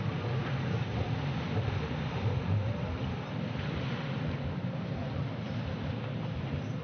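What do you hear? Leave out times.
Surf washing in the shallows and wind buffeting the microphone, under the running engine of a stand-up racing jet ski as it comes in through the waves to the shore.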